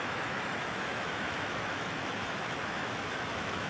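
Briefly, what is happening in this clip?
Waterfall in heavy flood: a loud, dense, unbroken rush of water crashing down, with no change in level.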